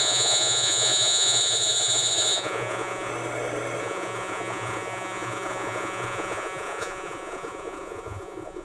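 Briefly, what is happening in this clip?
Belt-driven electric motor turning an improvised lathe while a hand tool scrapes against the spinning metal cylinder with a steady high squeal.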